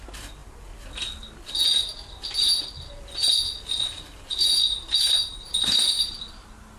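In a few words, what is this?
hawk bells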